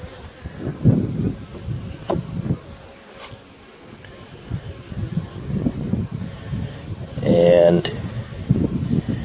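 Honey bees buzzing around an open mini mating nuc. Single bees pass close to the microphone with a buzz that rises and falls in pitch, and a louder, steady hum comes about seven and a half seconds in.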